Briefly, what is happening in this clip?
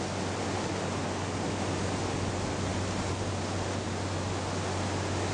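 Ocean surf breaking and washing up a sandy beach around rocks, a loud steady rush of white water.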